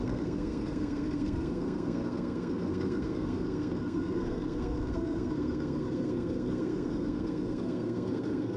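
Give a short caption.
Simulated engine sound for a Traxxas TRX-4 Defender scale RC crawler, running steadily with small rises and falls in pitch.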